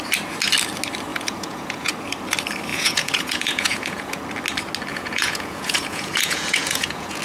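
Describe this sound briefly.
Plastic parts of a transformable Valkyrie toy figure clicking and snapping as they are pressed together and adjusted by hand, in a string of irregular sharp clicks and small knocks.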